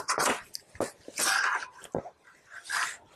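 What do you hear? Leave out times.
Large tailor's shears cutting through blouse fabric on a table: a quick run of snips as the blades close, broken by short pauses.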